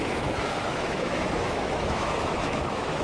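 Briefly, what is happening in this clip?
Sea swells washing and splashing against the rocks of a jetty, mixed with wind on the microphone: a steady, even rushing with no distinct breaks.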